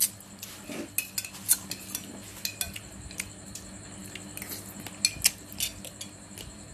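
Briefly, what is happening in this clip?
Spoons and other utensils clinking against bowls and plates at a meal: scattered sharp clinks, over a steady low hum.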